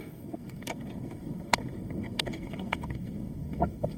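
Scattered light clicks and taps of a small plastic project box and its wires being handled on a wooden workbench, the sharpest click a little under two seconds in.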